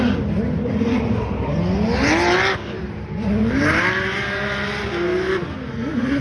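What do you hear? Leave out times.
Drift car's engine revving hard, its pitch sweeping up and dropping again and again as the driver works the throttle, with tyres squealing as they spin and slide.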